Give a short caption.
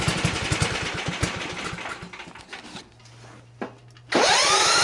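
Small lawn-mower engine of a homemade riding cart running loudly as it is driven.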